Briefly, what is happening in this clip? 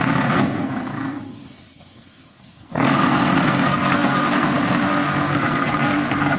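Concrete block making machine at work.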